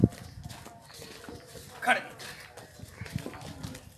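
Water buffalo's hooves stepping on a dirt yard as it is led on a rope, with a thump just after the start and a brief call about two seconds in.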